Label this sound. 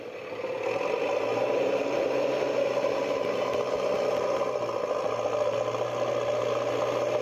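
motor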